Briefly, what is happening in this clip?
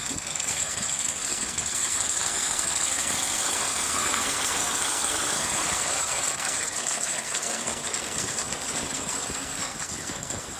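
A 4-inch scale Foster steam traction engine running past, with a strong steam hiss.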